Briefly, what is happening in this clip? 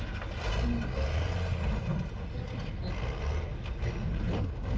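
Heavy machine engine running steadily, with a whine that slowly rises and falls as hydraulics work and a few sharp metal clanks: a scrap-yard excavator moving a scrapped car.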